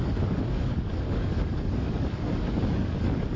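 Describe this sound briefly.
Wind buffeting the microphone of a moving car: a steady low rumble of wind and driving noise with no distinct events.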